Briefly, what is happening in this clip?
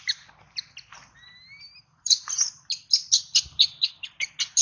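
Newborn long-tailed macaque squeaking: many short, high, rising chirps, often in quick clusters, the calls of a hungry infant trying to nurse.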